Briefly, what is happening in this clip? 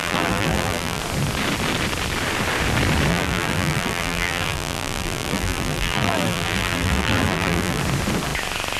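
Old film soundtrack hiss.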